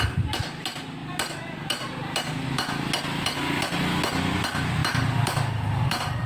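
Hammer tapping a new lower steering-head bearing cup into a Yamaha Jupiter Z frame, struck through the old cup so that it goes in evenly: sharp metal knocks, about two a second.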